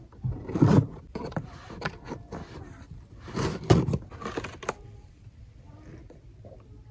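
Packing tape being ripped off a cardboard box and the cardboard flaps pulled open, in two loud tearing bursts about half a second in and about three and a half seconds in, with lighter scraping and rustling between them and a single click near the end.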